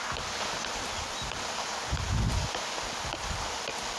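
Soccer ball juggled on the laces of a cleat: a short tap of ball on boot about every half-second, about seven touches in a steady rhythm, over a steady outdoor hiss. A brief low rumble comes a little past two seconds in.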